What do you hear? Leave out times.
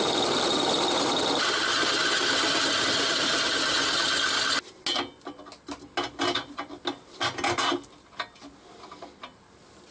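Drill press boring a hole through steel angle iron.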